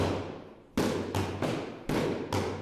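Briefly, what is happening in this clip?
Sticks striking stacked car tyres over and over.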